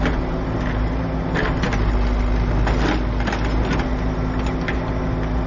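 Road roller's engine running with a steady hum while its steel drum rolls over the loose road surface, crunching and giving off irregular sharp cracks.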